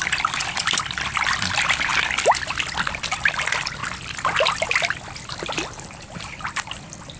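Sangkuriang catfish thrashing and splashing at the pond surface in a feeding frenzy: a dense patter of splashes and droplets that thins out and grows quieter over the last few seconds as the fish settle.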